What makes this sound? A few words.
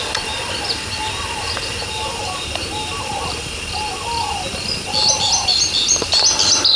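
songbird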